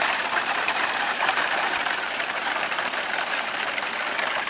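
Small gas engine of a radio-controlled model airplane running steadily as the plane comes in low to land.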